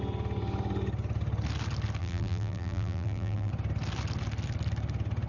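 Tractor engine sound running steadily, a loud low rumble with fast, even pulsing, played as the toy tractor is pushed along. There are a couple of brief louder hissing surges.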